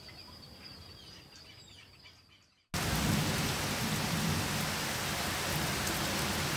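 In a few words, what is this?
rain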